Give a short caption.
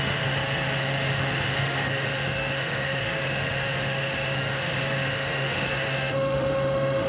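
Steady machine noise with a constant hum, a motor or engine running.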